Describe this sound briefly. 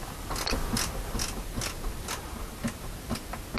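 Hand screwdriver turning screws into the plastic handle mount of a shop vac lid: faint, irregular clicks and ticks.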